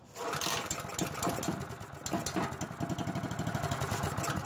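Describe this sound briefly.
Honda GX270 single-cylinder engine pull-started on a quick shot of spray into the carburetor.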